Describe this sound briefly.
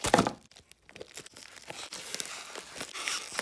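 Packing tape on a cardboard shipping box slit with a blade and torn away, the cardboard flaps scraping and knocking as they are opened. Irregular scrapes and sharp clicks.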